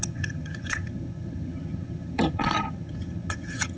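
Small plastic toy parts and a folded paper leaflet handled and pulled out of a Kinder Surprise's yellow plastic capsule: a few scattered light clicks, with a denser patch of clicking and rustling a little past halfway.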